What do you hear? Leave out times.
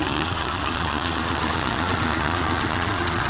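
Diesel farm tractor engines running and working under load, hauling a trolley loaded with earth through soft clay.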